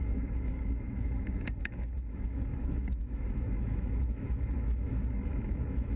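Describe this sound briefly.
Steady wind rumble on a handlebar-mounted camera's microphone, with road-bike tyres running on asphalt.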